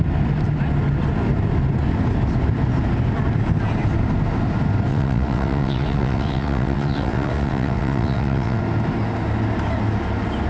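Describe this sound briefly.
Steady cabin noise inside a Boeing 767-200 rolling on the ground after landing: a loud rumble of engines and airflow.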